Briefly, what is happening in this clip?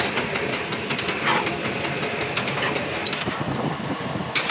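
Scattered knocks and clatter of cast metal discs being handled into a foundry oven's racks.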